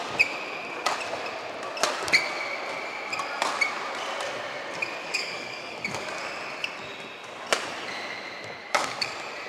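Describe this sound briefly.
Badminton rally: sharp cracks of rackets striking the shuttlecock, about a dozen irregularly spaced hits, with brief squeaks of court shoes on the floor, echoing in a large sports hall.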